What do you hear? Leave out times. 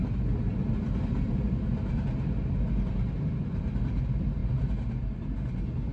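Freight cars of a long manifest train rolling past a grade crossing: a steady, unbroken rumble of steel wheels on rail.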